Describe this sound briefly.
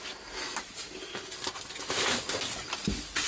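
A drill with a long bit on an extension boring a pilot hole up through the roof.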